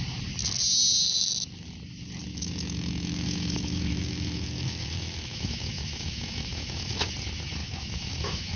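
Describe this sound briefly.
A cicada held between the fingers buzzing loudly, the distress call of a captured cicada.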